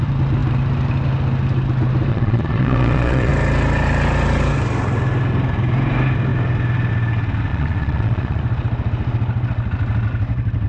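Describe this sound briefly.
Quad bike engine running as the ATV rides along a dirt track.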